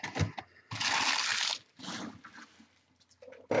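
Trading cards being handled: light clicks of cards at the start, then a papery rustle of about a second as the stack is flicked and slid, and a softer rustle after it.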